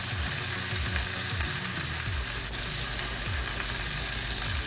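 Fresh green beans, carrots, onions and cherry tomatoes sizzling steadily in bacon grease in a hot frying pan.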